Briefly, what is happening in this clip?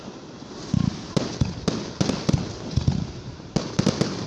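Fireworks display.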